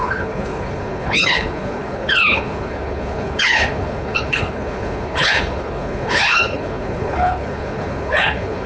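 Alexandrine parakeet giving a string of about eight short, harsh calls, roughly one a second, each falling in pitch.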